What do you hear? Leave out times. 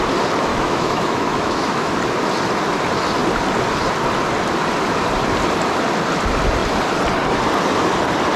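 Steady rushing of a shallow mountain stream flowing fast over boulders and riffles.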